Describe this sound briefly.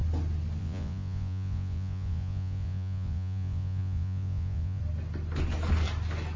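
A steady low mechanical hum.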